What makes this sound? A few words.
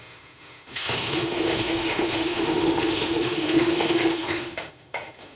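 water tap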